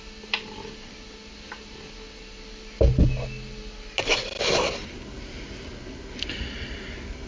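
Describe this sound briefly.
Handling of a homemade wooden six-bottle carrier loaded with beer bottles: a few light knocks.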